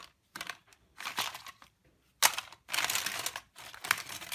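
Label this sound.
mobile phones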